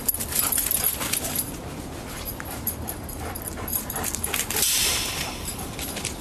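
Animal calls over a continuous rustling hiss, with a few short clicks; the hiss swells about five seconds in.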